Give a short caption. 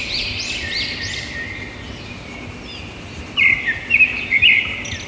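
A bird chirping.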